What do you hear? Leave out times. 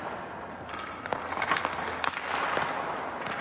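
Hockey sticks cracking against pucks and pucks smacking into boards and net in irregular sharp hits, with skate blades scraping the ice between them. A steady low hum runs underneath.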